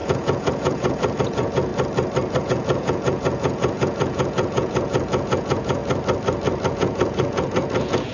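Bernina sewing machine stitching a seam through cotton quilt fabric at a steady speed, its needle strokes making a fast, even rhythm.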